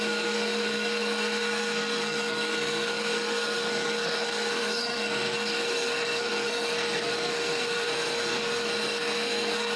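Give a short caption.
Compact router on a LowRider CNC v3, running at its lowest dial speed with a single-flute upcut bit milling MDF: a steady motor whine over the noise of the cut.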